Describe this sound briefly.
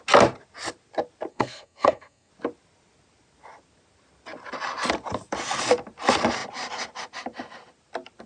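Clear plastic blister pack and cardboard backing card of a Hot Wheels monster truck toy being handled and turned over: irregular bursts of crinkling and scraping.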